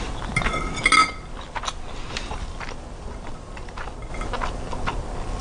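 Metal fork clinking and scraping against a ceramic plate, with one sharp ringing clink about a second in, amid soft chewing.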